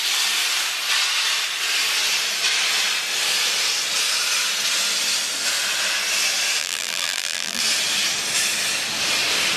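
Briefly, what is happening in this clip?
Beyer-Garratt steam locomotive 6029 moving off slowly, with a loud steady hiss of steam blowing from its open cylinder drain cocks.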